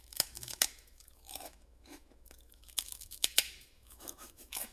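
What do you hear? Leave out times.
Crunching and chewing of crisp fried prawn crackers: a dense run of sharp cracks, with a few louder bites scattered through.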